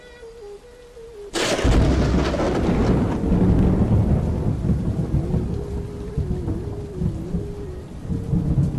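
A thunderclap about one and a half seconds in, followed by a long rumble with the hiss of heavy rain pouring down. The sound cuts off abruptly about eight and a half seconds in.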